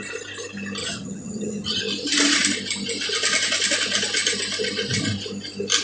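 Industrial flatbed sewing machine: a low steady hum for about two seconds, then the needle stitching in a fast, even run through cotton fabric until near the end.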